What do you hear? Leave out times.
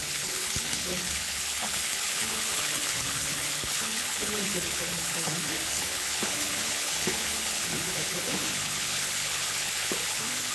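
Drumstick (moringa pod) pieces frying in coconut oil with onions in an aluminium kadai: a steady sizzle, with a wooden spatula stirring and scraping the pan now and then.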